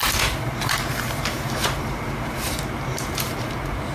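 Paper being handled and a hole punch clicking: a run of light, sharp clicks and taps, the sharpest just after the start and the rest fainter and irregular.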